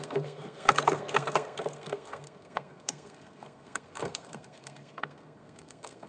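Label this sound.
air filter housing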